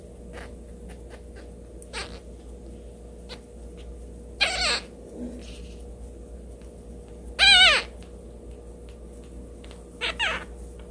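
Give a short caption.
Newborn kitten, eyes still shut, mewing.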